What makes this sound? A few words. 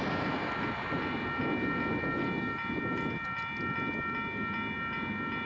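crossing bell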